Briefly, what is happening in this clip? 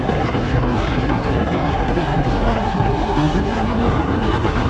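Sodi go-kart driving at speed, heard from the driver's seat: a steady, loud rattling drone of the motor and chassis.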